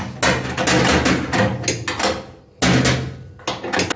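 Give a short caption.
Metal tool clicks and knocks from a spanner working the shock absorber mounting bolts inside a Bosch front-load washing machine.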